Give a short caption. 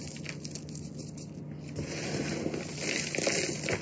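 Lumps of glitter-flecked reformed gym chalk crunching and crumbling as hands squeeze them, with a dense crisp crackle of breaking chunks and falling powder.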